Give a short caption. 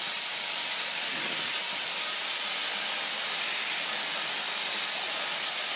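Automated pneumatic hinge-assembly machine running: a steady loud hiss of machine noise.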